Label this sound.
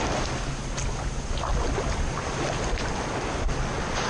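ocean waves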